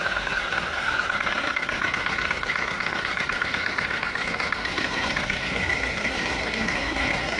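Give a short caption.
Vertical band sawmill running and cutting through a teak log, a steady mechanical drone.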